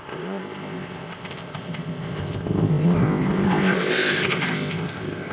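A motor vehicle's engine passing: a steady engine note that grows louder to a peak a little past the middle, then fades.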